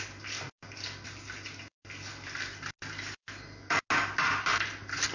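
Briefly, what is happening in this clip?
A spoon scooping sauced penne out of a steel pot and dropping it into a baking tray: soft scrapes and taps.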